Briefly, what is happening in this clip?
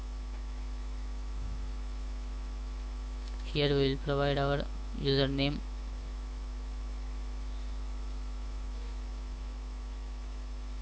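Steady electrical mains hum with a buzz of many overtones.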